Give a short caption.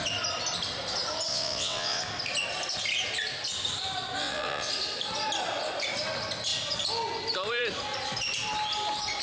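Live game sound from an indoor basketball court: a basketball bouncing on the hardwood floor and the knocks of play, under indistinct shouts and talk from players and spectators, echoing in the large hall.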